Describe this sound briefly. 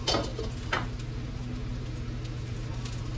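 Metal cookware clinking at the stove: a spoon and pot lid knocking against a pot and skillet in a handful of separate clinks, over a steady low hum.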